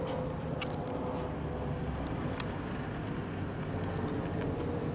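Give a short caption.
Motor vehicle engines running close by.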